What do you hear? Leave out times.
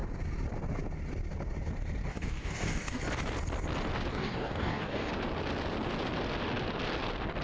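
Heavy wind buffeting the microphone of a camera travelling at road speed, with a low rumble of vehicle and road noise underneath. The rush is loud and steady.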